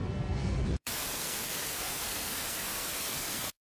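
Loud, even hiss of TV-style white-noise static. It starts abruptly about a second in and cuts off suddenly near the end into dead silence. Before it comes the last second of a bass-heavy, noisy countdown soundtrack.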